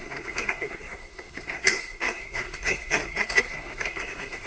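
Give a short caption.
Small metal clicks and scrapes as nuts are run by hand onto the studs and centre main nut of a new V3 multi-plate wet clutch, over a faint steady high ring.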